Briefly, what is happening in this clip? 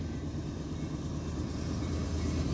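Diesel freight locomotive horn sounding a multi-note chord over a steady low rumble.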